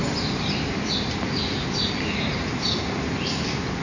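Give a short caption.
Birds chirping again and again, in many short high calls, over a steady low hum of outdoor background noise.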